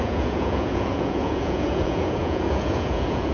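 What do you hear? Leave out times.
London Underground Piccadilly line 1973 Stock train standing at the platform, its equipment humming.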